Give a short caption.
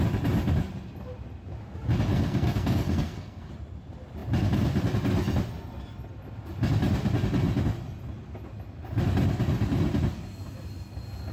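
Freight train's covered hopper cars rolling past at close range.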